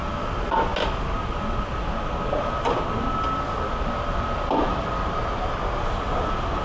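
A few sharp clicks and clacks of tools and parts being picked up and set down on a metal workbench, four in all, with a steady faint high tone underneath.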